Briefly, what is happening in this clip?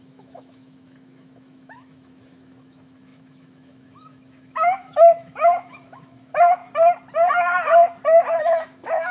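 Rabbit hounds baying in quick runs of barks.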